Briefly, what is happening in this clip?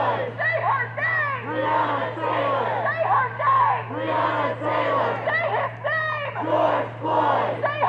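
Crowd of protest marchers chanting and shouting together in repeated rhythmic phrases.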